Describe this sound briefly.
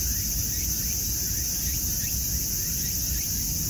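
Insect chorus: a steady, high-pitched buzz of singing insects, with short chirps repeating through it over a low outdoor rumble.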